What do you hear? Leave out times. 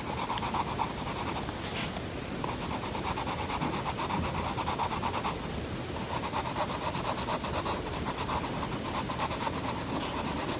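Green coloured pencil scratching faintly across an index card in a run of short shading strokes, colouring in a leaf.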